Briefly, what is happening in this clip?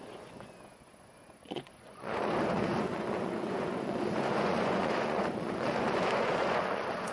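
Wind rushing over an action camera's microphone as a tandem paraglider gets airborne. After a brief knock.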